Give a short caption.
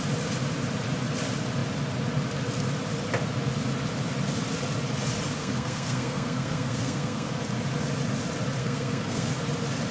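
Tomahawk ribeye sizzling as it is seared over the open flame broiler of a pellet grill, with fat flaring up into flames, over a steady rush from the running grill.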